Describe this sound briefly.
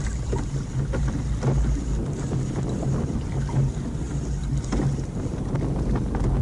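Wind buffeting the microphone of a camera on a kayak at open sea: a loud, steady low rumble, with a few faint knocks.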